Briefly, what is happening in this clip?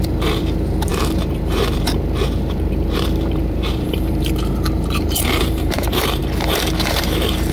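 Crunching of kettle-cooked potato chips being bitten and chewed.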